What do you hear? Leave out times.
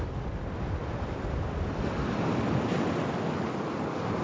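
Small sea waves breaking on sloping, seaweed-covered rock and washing back.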